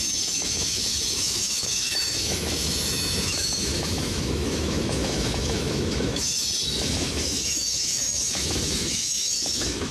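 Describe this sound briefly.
Mixed freight train cars (tank cars, covered hoppers, boxcars) rolling past close by: steel wheels squealing and clacking over the rail joints.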